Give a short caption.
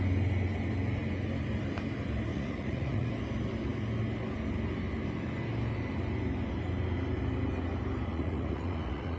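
Electric suburban trains passing at close range: a steady rumble of wheels on the rails.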